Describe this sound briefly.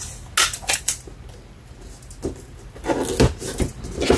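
Clear adhesive tape being pulled from a tape dispenser and torn off, with cardboard being handled and folded: a series of short ripping, scraping and rustling sounds and clicks.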